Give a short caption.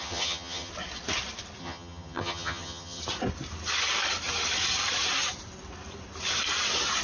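Scattered light clicks and knocks.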